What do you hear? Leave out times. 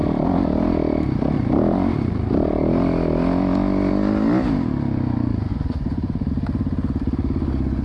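Dirt bike engine heard from on board, revving up and down in quick changes of pitch as the bike works over a rocky trail, with some clatter.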